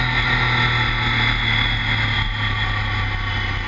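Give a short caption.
Sport motorcycle engine running at track speed, heard from an onboard camera over wind rush.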